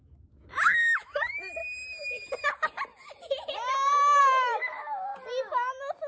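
Children screaming: a sharp shriek about a second in, a long, very high, steady scream, then a lower drawn-out cry, and several quick squeals near the end.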